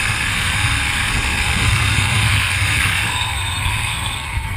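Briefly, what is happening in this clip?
Wind rushing and buffeting over the microphone of a camera worn by a skydiver descending under an open parachute.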